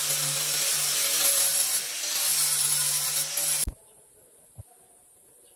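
Angle grinder with a disc grinding the edge of a stone ledge slab: a steady rough grinding noise over the motor's hum, which cuts off abruptly about three and a half seconds in. Only a couple of faint knocks follow.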